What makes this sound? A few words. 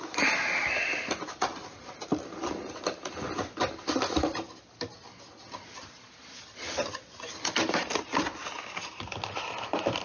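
plastic wrap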